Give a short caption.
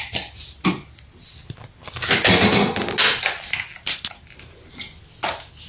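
Scattered small clicks and scrapes of a screwdriver and hands working a wall light switch's terminal screws and stiff wires in an electrical box.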